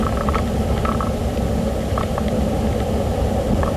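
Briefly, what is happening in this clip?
Steady road and engine rumble of a moving car, heard from inside the cabin through a dashcam's microphone, with a faint whine that drifts slowly in pitch and scattered faint clicks.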